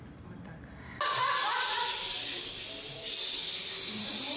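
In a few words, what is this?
crowd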